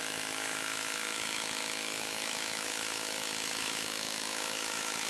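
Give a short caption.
DeWalt DCF894 20V brushless cordless impact wrench hammering steadily as it drives a 5/8 by 8-inch lag bolt into a log, working hard under the heavy load.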